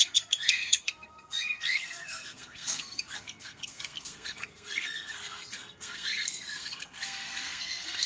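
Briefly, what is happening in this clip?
Fallow cockatiels calling over and over: many short, rising and falling calls.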